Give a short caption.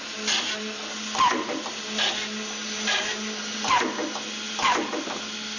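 Accu-Systems OHV CNC boring and routing machine working a particleboard panel.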